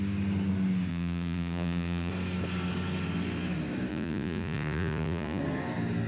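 Two-stroke snowmobile engine running at steady revs, its pitch dropping about three and a half seconds in and then rising and falling as the throttle changes.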